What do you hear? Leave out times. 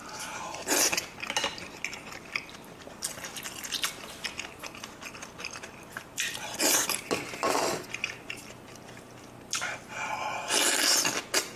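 Close-miked eating sounds: chewing and crunching of radish kimchi and rice, with a spoon tapping and scraping against a glass bowl in many short clicks. Several louder bursts of mouth noise stand out.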